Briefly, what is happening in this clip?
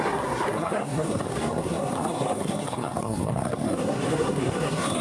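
Motorcycle riding at speed: a loud, steady rush of wind on the microphone over the Bajaj Pulsar 220's single-cylinder engine.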